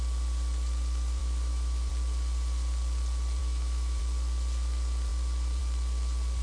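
Steady low electrical hum with an even hiss and a faint steady whine above it.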